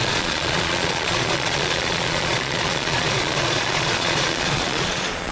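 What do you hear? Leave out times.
Electric-motor-driven Rama sewing machine running, stitching plastic edging tape onto a korai grass mat.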